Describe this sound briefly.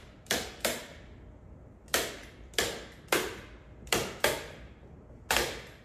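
Staple guns firing over and over as a white paper covering is fastened along the edges of a wooden panel.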